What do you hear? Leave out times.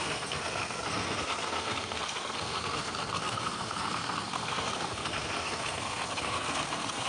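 Motor-driven wooden model engine running, a steady mechanical whir and rattle that starts suddenly.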